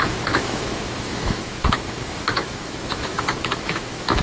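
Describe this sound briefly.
Computer keyboard typing.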